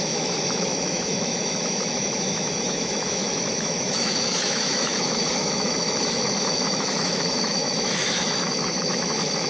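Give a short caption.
Steady hiss of a portable gas camping stove burning under a small aluminium pot of simmering seblak broth, with faint high steady tones above it.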